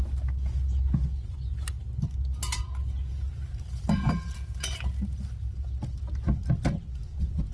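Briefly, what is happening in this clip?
Handling noises: scattered knocks and clicks of hard plastic parts and the soft rub of a microfiber cloth as a portable water-bottle pump and its plastic tube are wiped and set down on a plastic tub lid.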